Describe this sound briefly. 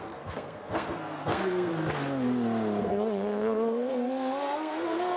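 Porsche 911 rally cars' flat-six engines revving hard through the gears at full throttle. The pitch climbs, drops sharply at each gear change and climbs again.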